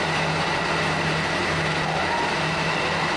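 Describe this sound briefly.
Kintetsu 1420 series electric train running at speed, heard from inside the car: a steady rumble of wheels and running gear with a constant whine over it.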